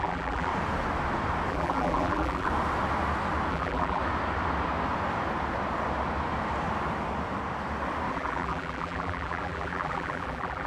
Berlin Wall of Sound, koenigsweg bridge over highway 120909